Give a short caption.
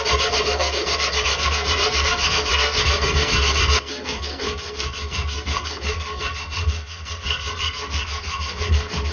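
Strip of sandpaper pulled rapidly back and forth around a wooden machete handle, shoe-shine style, making a steady rhythmic rasping of abrasive on wood.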